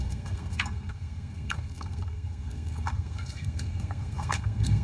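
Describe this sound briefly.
Raw chicken pieces handled and dropped into a stainless-steel bowl: scattered wet slaps and light clicks against the metal, over a steady low rumble.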